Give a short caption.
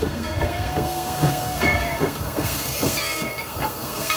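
Narrow-gauge steam locomotive rolling slowly past close by, hissing steam and clanking from its rods and running gear.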